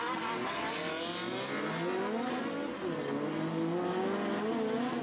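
Engines of a Scion FR-S and a Honda S2000 accelerating hard from a rolling launch, their pitches climbing, dropping at each gear change and climbing again, overlapping each other. Near the end the engine noise cuts off abruptly, leaving a low steady gong-like tone.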